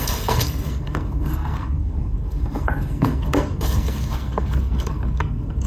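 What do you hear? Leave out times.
Thin plastic carrier bag rustling and crinkling while plastic food containers are lifted out and handled, with scattered sharp clicks and knocks of the rigid packaging.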